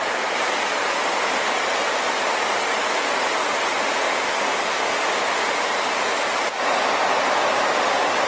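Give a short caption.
Steady roar of airflow and jet engine noise inside a B-52H bomber's cockpit in flight.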